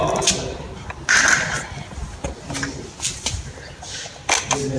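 Sharp plastic clicks and knocks from handling an old 1990s Brio stand fan's switch housing and pole: one loud click about a second in, a few smaller ticks, and another loud click near the end.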